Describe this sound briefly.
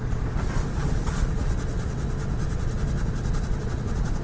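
White colored pencil scratching across toned drawing paper in scattered short strokes.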